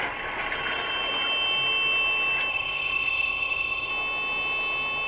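Car collision heard through a dashcam: one sharp crash about a third of half a second in, then a steady high-pitched tone that holds until the sound cuts off.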